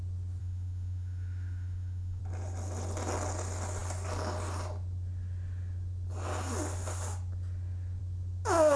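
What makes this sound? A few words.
nose blowing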